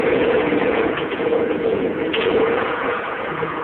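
A car's engine and road noise as the car loses power from running out of fuel, played from a television and picked up by a phone's microphone, with a single brief click a little over two seconds in.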